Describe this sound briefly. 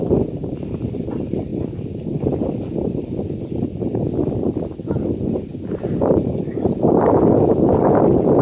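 Wind buffeting the microphone: a low, noisy roar that swells and fades in gusts.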